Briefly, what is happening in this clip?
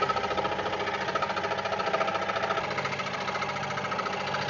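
Scroll saw running, its reciprocating blade cutting a curved line through a wooden blank.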